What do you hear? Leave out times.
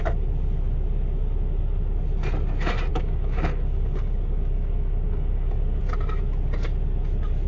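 Steady low rumble of a commercial truck's idling engine, heard inside the sleeper cab. Occasional short clicks and knocks of things being handled sound over it.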